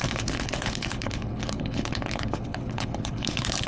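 Clear plastic bags of rhinestones crinkling as they are handled, a run of small crackles that grows busier near the end.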